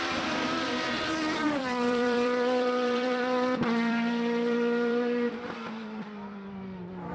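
Engine of an open-cockpit sports prototype race car on a hill climb. The revs drop sharply about one and a half seconds in as it slows into a hairpin, then hold steady through the turn, with a single sharp crack about three and a half seconds in. Near the end the sound falls away and its pitch slides down as the car moves off.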